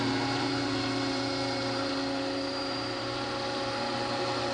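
Scale RC helicopter hovering, its main and tail rotors and drive giving a steady whine of several even tones.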